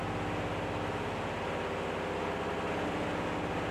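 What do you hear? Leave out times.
Aircraft engines running with a steady, even drone.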